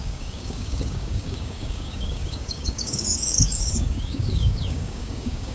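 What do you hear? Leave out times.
Small birds chirping again and again.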